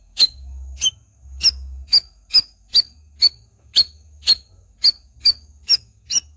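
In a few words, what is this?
bulbul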